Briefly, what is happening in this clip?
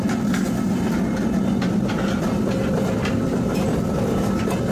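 Steady loud drone of forge-shop machinery running, the furnace's blower and the forging press's motor.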